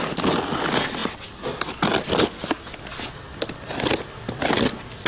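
A blade slitting the packing tape along a cardboard box's seam, then the box opened: irregular scrapes, crackles and rustles of tape and cardboard.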